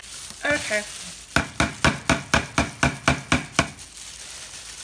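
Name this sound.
stick blender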